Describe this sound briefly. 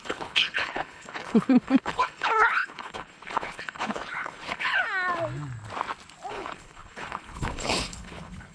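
Footsteps crunching on a gravel road, with a toddler's wordless vocal sounds.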